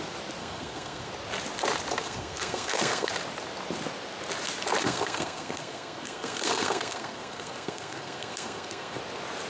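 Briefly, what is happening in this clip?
Hand-operated tree puller being worked on a felled tree.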